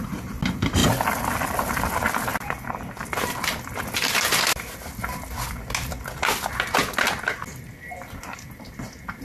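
A pot of diced vegetables bubbling at the boil, then crinkling in the middle as black bean (jjajang) powder goes in, and several sharp knocks of a wooden spatula against the pan as the sauce is stirred.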